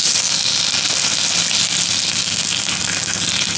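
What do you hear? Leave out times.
Meat frying.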